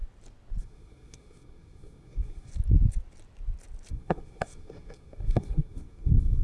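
A man eating ramen noodles with a fork close to the microphone: chewing and slurping, with several low breathy gusts and a few sharp mouth clicks.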